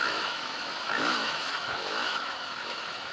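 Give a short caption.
KTM 350 EXC-F single-cylinder four-stroke enduro engine, revving up and easing off over and over.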